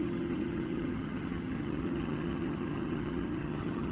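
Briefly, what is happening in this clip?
Ducati 848 EVO's L-twin engine running steadily at cruising speed, heard from the rider's seat, with a rough rushing noise underneath.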